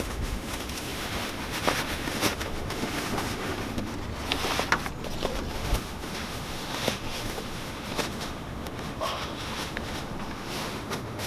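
Nylon parachute canopy rustling and crinkling as it is pressed down and stuffed into its deployment bag, with irregular crackles and small knocks as the fabric is handled.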